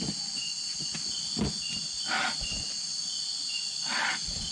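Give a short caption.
Night insect chorus, crickets and other insects trilling steadily with a fast pulsing high call.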